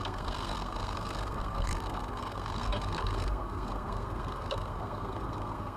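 Car driving over a worn, patched asphalt road, heard inside the cabin: a steady low rumble of engine and tyre noise, with a few short sharp knocks and clicks from bumps, the loudest about one and a half seconds in.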